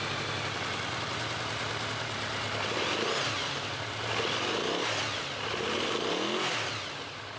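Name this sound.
motorcycle engine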